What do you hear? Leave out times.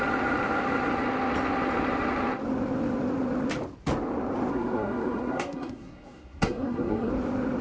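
Clinks of a metal tube being set and tightened in a lathe's three-jaw chuck.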